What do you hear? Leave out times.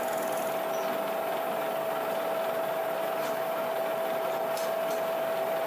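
Bridgeport milling machine taking a light facing cut across aluminium soft jaws, its cutter turning at 1200 RPM: a steady whine over the hiss of cutting.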